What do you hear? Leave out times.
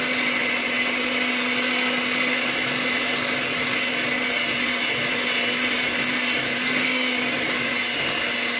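Electric hand mixer running steadily as its twin beaters cream a stiff butter, sugar and egg-yolk cookie dough in a glass bowl.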